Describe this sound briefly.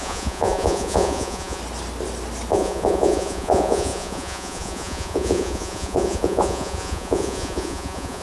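Marker pen writing on a whiteboard: a string of short, irregular strokes and taps as a line of words is written by hand.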